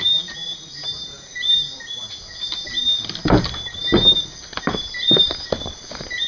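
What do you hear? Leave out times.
Night insect chorus of crickets chirping in fast, evenly repeating pulses, over scattered knocks and rustles of a phone being handled close to the microphone.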